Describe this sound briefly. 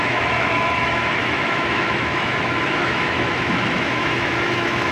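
Biscuit production line machinery, cooling conveyors and a biscuit stacking machine, running steadily: a constant mechanical hum with a faint whine over a busy clatter.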